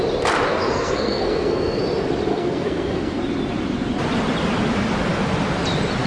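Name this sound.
waterfall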